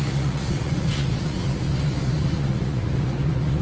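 Steady low hum of room background noise in a lecture room, with no distinct events.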